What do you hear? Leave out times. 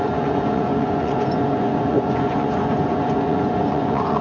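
Steady machinery hum of the International Space Station's cabin, the constant drone of its ventilation fans and equipment, holding several fixed tones with a few faint ticks.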